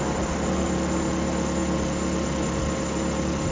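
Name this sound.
car horn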